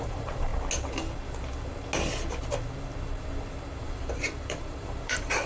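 Metal spoon stirring a simmering curry in a metal kadai, with light scrapes and clicks against the pan, sparse at first and coming closer together near the end.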